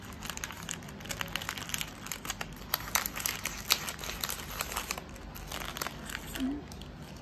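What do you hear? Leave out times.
Wrapping paper around a small handmade paper-flower bouquet crinkling and rustling in the hands as it is folded and tied, in irregular crackles.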